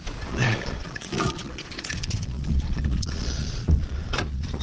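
Low rumble of wind and handling noise on the microphone, with several short knocks and clicks of gear being moved about on the boat.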